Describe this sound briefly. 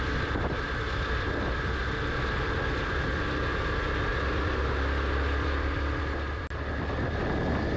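A vehicle engine running steadily under way on the road.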